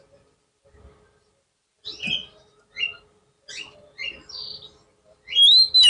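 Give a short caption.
Male Oriental magpie-robin (kacer) singing: four loud bursts of fast, varied whistled notes sweeping up and down, with short single chirps scattered between them.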